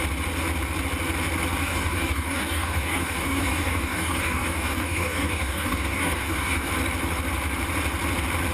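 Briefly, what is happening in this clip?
Ultralight aircraft's engine running steadily in flight.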